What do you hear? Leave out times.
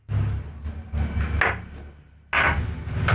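Metal apron hardware and a steel punch being handled on a wooden worktable: a few sharp clicks and light knocks.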